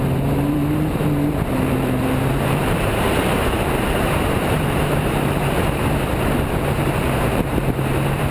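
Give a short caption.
BMW E28 engine driving on a wet road.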